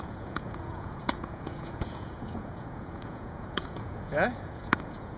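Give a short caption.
Tennis ball impacts on an outdoor hard court: scattered short, sharp pops from racket strikes on serves and balls bouncing, at irregular intervals over a steady background noise.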